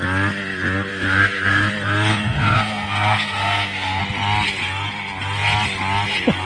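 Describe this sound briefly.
Small vehicle engine running steadily at low speed, its pitch wavering slightly up and down.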